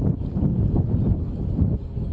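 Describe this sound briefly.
Wind buffeting the microphone of a camera on a moving bicycle, a loud, uneven low rumble that rises and falls in gusts, with the ride's own road noise underneath.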